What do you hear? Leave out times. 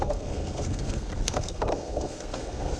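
Wind buffeting the microphone and tyre noise from a mountain bike being ridden off-road, with scattered clicks and knocks from the bike rattling over the trail.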